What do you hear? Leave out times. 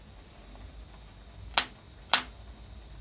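Kitchen knife striking a plastic cutting board while cutting garlic: about ten sharp, separate knocks at an uneven pace.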